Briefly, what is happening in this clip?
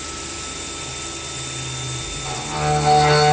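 Datan ME745 vertical machining center milling a metal workpiece with an end mill under spraying coolant: a steady hiss.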